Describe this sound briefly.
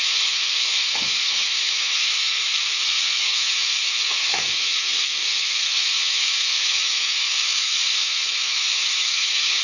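Chopped tomatoes, onions and green peas sizzling in hot oil in a metal wok, a steady hiss.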